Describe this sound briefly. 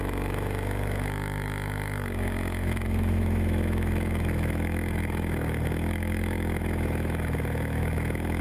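Motor and propeller of a model aircraft running close to the camera, its pitch and loudness shifting with the throttle.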